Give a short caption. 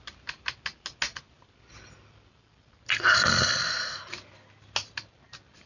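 Close handling noise of small objects: a run of light clicks and taps.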